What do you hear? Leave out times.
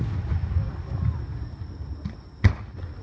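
Aerial firework shell bursting close by.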